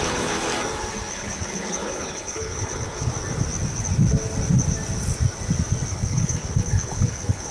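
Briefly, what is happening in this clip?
Insects trilling: a steady, high-pitched, finely pulsing trill that runs throughout.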